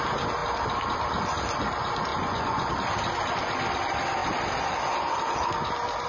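Metal-spinning lathe running, an aluminium pot turning on its form while a hand-held tool presses against the spinning metal: a steady, rough mechanical noise. A high hiss drops away about five and a half seconds in.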